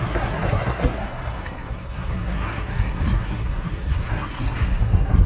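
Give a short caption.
Bicycle tyres rolling and splashing through muddy floodwater on a gravel track, with a steady rumble of wind on the microphone.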